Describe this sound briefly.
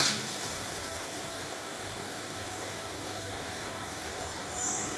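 Automatic stretch film rewinding machine running, a steady mechanical hum with a hiss of film over the rollers.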